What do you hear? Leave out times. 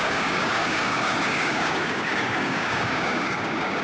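BM-21 Grad multiple rocket launchers firing a salvo: a loud, continuous roar of rockets leaving the tubes one after another, crackling throughout.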